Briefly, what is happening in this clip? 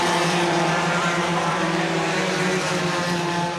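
Engines of several small stock cars racing together on an oval track, a steady, loud drone of overlapping engine notes.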